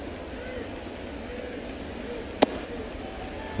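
Steady ballpark crowd murmur, then a single sharp pop about two and a half seconds in as the pitched baseball hits the catcher's mitt for a strike. A commentator's voice starts near the end.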